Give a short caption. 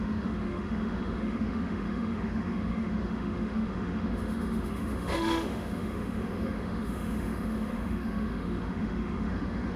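Trinity Railway Express commuter train running at a station platform: a steady low diesel engine rumble with rail noise.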